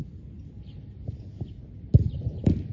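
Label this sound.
football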